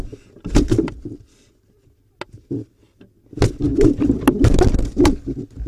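Barn owl and pigeon scuffling inside a nest box: sudden thumps and wing flapping against the box walls for the first second or so, a couple of light knocks, then a longer, dense flurry of flapping and scraping from about three and a half seconds in, as the owl attacks the incubating pigeon.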